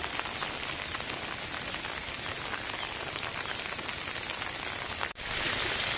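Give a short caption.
Steady rushing of water, an even hiss with no distinct drops or strokes.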